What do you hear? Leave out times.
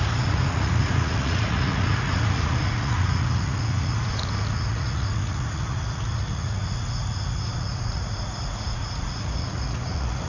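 A night chorus of insects calling in a steady, rapid pulsing, with a constant thin high whine alongside.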